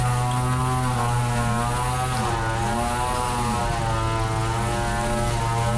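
A steady droning hum with a stack of overtones, its pitch wavering slowly up and down.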